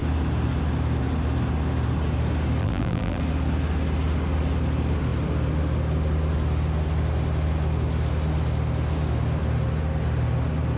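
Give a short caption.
Farm tractor's diesel engine running loud and steady at constant speed, with no change in pitch or level.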